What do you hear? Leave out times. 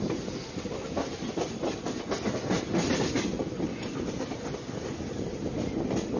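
Passenger train running, heard from an open coach doorway.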